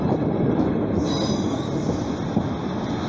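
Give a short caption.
Passenger train coaches passing close at speed: a loud, steady rolling rumble dotted with quick clicks of the wheels over the rail joints.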